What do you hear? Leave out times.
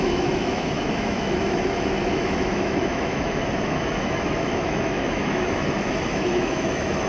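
E7 series Shinkansen train pulling into the platform and slowing: a steady rumble of wheels and running gear.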